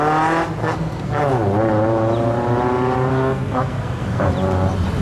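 Car engine and exhaust revving: the pitch climbs, drops back about a second in and climbs again. Two short throttle blips come near the end, over the steady low drone of another running engine.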